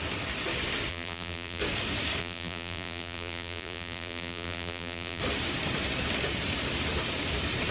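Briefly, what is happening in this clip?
Steady sizzle of a hot frying pan of seared sea scallops.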